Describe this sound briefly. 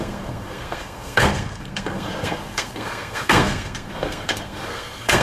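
A front door being kicked hard and slamming against its strike plate lock chain, which holds.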